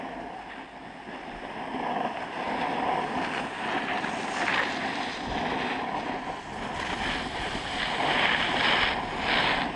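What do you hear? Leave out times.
Wind rushing over a GoPro Hero3's microphone as the camera slides downhill, with the steady hiss and scrape of sliding over packed snow.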